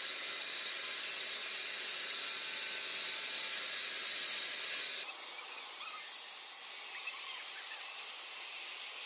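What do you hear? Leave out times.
Sawmill band saw running and cutting lengthwise through a log, a steady hissing rasp of the blade in the wood.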